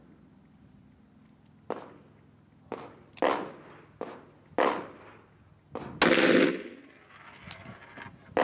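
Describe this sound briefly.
.357 Magnum revolver firing 125-grain rounds over a chronograph: a string of sharp shots.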